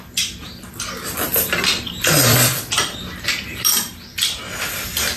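People eating noodles with chopsticks: slurping and chewing, with light clicks of chopsticks against bowls and a metal tray. A short low hum from one of the eaters comes about halfway through.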